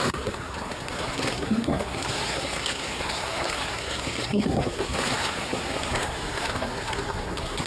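Calm sea water lapping and washing against the rocks at the water's edge, with a soft thump about four and a half seconds in.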